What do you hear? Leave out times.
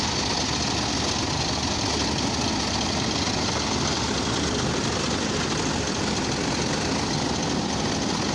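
New Holland 8070 combine harvester running while cutting sunflowers: engine and threshing machinery giving a steady drone.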